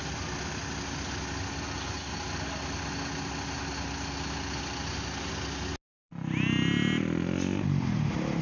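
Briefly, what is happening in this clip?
Mercedes-Benz OH 1626 bus's diesel engine running at low speed as the bus creeps up the ferry's loading ramp.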